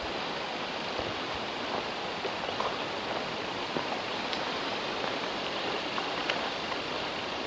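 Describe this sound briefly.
Steady soft hiss of a light breeze moving through woodland trees, with a few faint ticks.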